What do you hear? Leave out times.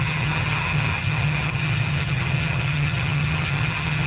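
Mazdaspeed3's turbocharged 2.3-litre four-cylinder running at highway speed with steady road and wind noise.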